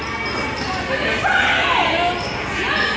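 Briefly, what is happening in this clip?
A basketball being dribbled on a gym floor, with voices calling out in the large gym.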